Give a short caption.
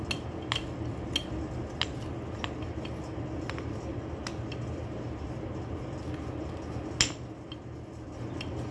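Irregular light clicks and taps of a clown marionette's limbs knocking against a hard painted prop as it is danced.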